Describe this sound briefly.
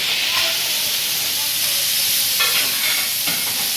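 Food sizzling on a flat-top griddle, a steady hiss, with short metallic clicks of tongs turning the pieces.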